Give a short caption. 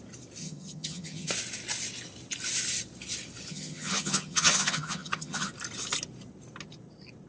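Paper napkin rustling and crinkling in several short bursts, with quiet chewing and small handling clicks between.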